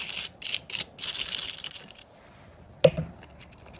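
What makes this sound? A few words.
sand scraping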